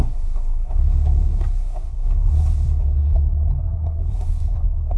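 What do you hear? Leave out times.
Low road and engine rumble of a car driving, heard from inside the cabin.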